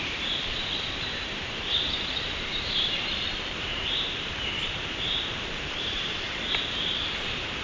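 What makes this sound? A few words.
songbird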